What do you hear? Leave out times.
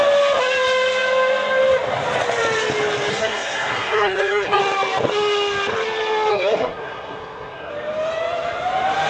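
2003 Formula 1 cars' 3.0-litre V10 engines screaming at high revs as several cars pass. The pitch climbs and falls again several times, with sudden drops at gear changes.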